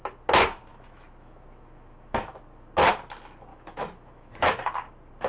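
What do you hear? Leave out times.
A Tonka toy tow truck being stomped and crushed under cowboy boots: irregular sharp cracks, snaps and knocks of its body and boom giving way, some in quick clusters, over a steady low hum.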